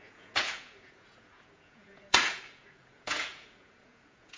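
Three sharp pops of 10 m air pistols firing on the range, each trailing off in a short echo. The second, a little over two seconds in, is the loudest, and a faint click comes near the end.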